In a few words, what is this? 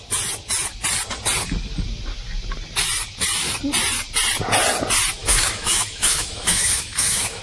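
spray can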